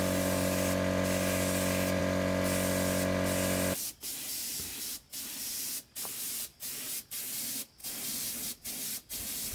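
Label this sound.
spray gun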